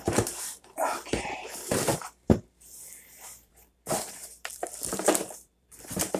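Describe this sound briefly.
Clear plastic packaging bag crinkling and cardboard box rustling in short, irregular bursts as a new toaster is lifted out of its box and handled in its wrapping.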